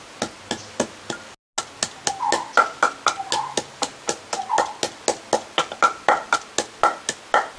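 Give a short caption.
Wooden pestle pounding dry spices for a curry masala in a wooden mortar.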